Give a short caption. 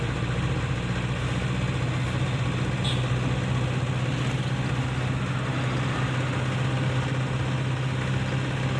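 A 1996 Hindustan Ambassador Classic's 1500 cc BMC four-cylinder diesel engine running steadily as the car drives along, heard from inside the cabin as an even low hum with road noise.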